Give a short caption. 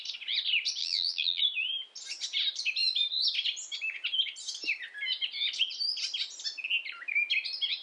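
Icterine warbler singing: long runs of fast, varied chattering notes.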